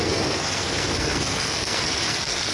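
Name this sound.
rain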